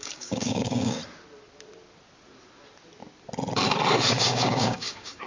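A Jack Russell-type terrier growls twice, in two rough bursts about half a second in and again near the end, while its front paw is held for a nail trim. The growls are a warning at having its paw handled.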